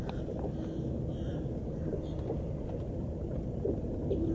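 Steady low rumble with a thin, even hum that fades out midway and comes back near the end, typical of a bass boat's electric trolling motor running under wind on the microphone.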